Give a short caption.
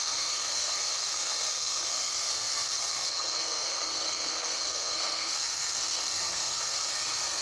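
Sawmill band saw running and cutting lengthwise through a log, a loud, steady, high-pitched noise of the blade in the wood.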